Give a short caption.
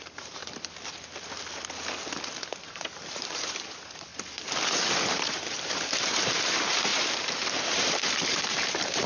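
Dry palmetto fronds scraping and dead leaf litter crunching as someone pushes through the scrub on foot.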